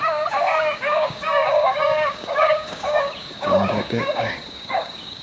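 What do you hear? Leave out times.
A pack of beagles giving mouth on a rabbit's track: many short, overlapping barks and bawls in clusters.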